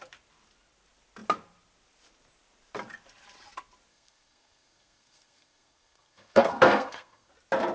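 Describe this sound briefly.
Split firewood clattering as logs are pulled from a stack and tossed into a wheelbarrow.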